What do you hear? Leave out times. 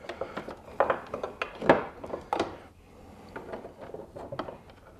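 Metal bracket and rod parts of a motorcycle dash brace clicking and clinking as they are slid together and fitted by hand.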